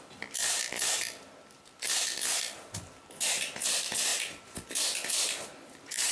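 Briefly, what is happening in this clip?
Handheld chiropractic adjusting instrument firing against the spine.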